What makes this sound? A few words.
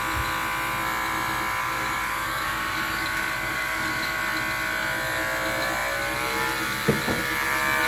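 hair clipper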